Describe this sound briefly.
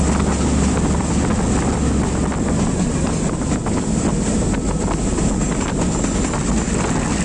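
Class M2c diesel-electric locomotive running under way, heard from its open side doorway: a steady low rumble of engine and running gear with heavy wind buffeting on the microphone.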